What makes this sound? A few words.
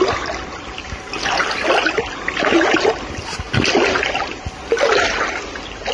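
wading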